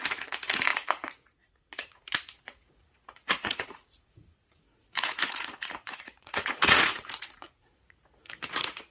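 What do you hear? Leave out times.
A small dog chewing and tugging at a crinkly plastic snack pouch.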